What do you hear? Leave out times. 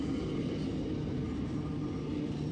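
Freight train of container wagons rolling past at close range: a steady, loud running noise of steel wheels on the rails that does not let up.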